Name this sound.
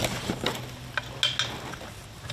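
metal bracket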